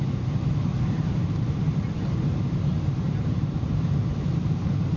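Steady low rumble of airflow and engines heard inside the cabin of a Boeing 777-200ER on short final with flaps extended, moments before touchdown.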